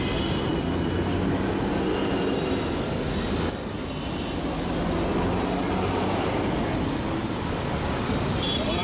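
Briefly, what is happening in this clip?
Steady outdoor din of road traffic mixed with the indistinct chatter of a crowd, with no single voice in front.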